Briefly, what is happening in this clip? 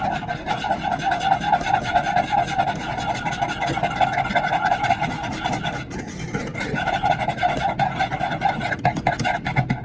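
Small wire whisk beating powdered brown gravy mix into water in a saucepan: rapid scraping and clinking of the metal wires against the pan.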